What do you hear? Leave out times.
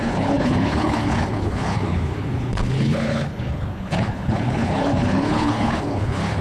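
Off-road race truck engine revving hard, its pitch rising and falling over and over, with several sharp bangs.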